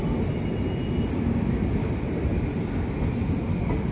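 A passenger train pulling out and rolling along the track: a steady, dense rumble of wheels on rails, with no distinct wheel clicks.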